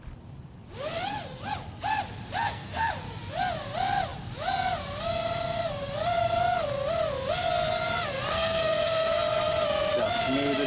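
FPV racing quadcopter's brushless motors and propellers (iFlight XING 2207 1800kv on 6S) spinning up about half a second in, the throttle blipped in a run of short rising-and-falling whines about two a second. The whine then holds in a hover, stepping up and down in pitch, and settles steadier and louder near the end.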